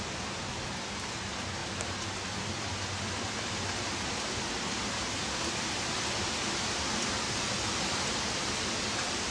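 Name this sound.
rain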